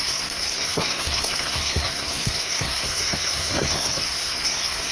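Okra and sliced onion frying in a pan with a steady sizzle, with a few light knocks along the way.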